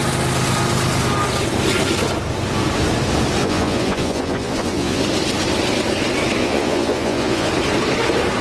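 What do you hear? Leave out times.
Diesel-electric freight locomotives passing close by with their engines running, giving way to the steady rumble and clatter of freight cars rolling over the rails.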